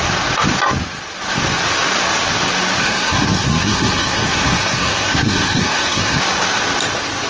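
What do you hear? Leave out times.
Pine boards being set down and shifted in metal bar clamps on a workbench: scattered wooden knocks and sharp clicks over a steady hum.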